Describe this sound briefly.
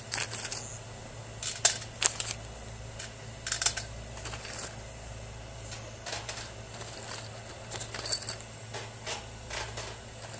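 Hex-head roofing screws clinking against a welded wire mesh grid and one another as they are set into its squares by hand: scattered, irregular metallic clicks over a steady low hum.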